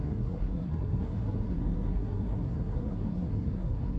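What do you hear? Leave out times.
Steady cabin noise of an Airbus A319 on approach, heard from a window seat beside the wing: a constant low rush of engine and airflow with a faint steady tone above it.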